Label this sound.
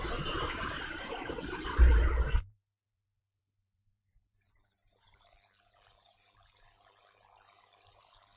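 noise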